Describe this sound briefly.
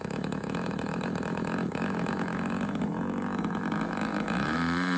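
Model airplane's Super Tigre Bluehead two-stroke glow engine running roughly at low throttle.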